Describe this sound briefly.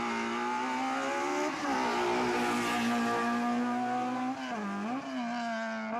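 Small racing hatchbacks' engines revving hard and dropping back over and over as they accelerate and brake through a cone slalom, one car after another.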